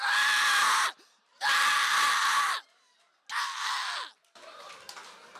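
Three harsh, hoarse screams from one voice through a microphone, each about a second long, with short silent gaps between them.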